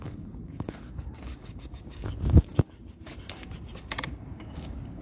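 Footsteps of a person walking across paving slabs and onto grass, irregular scuffs and clicks, with one loud low thump about halfway through.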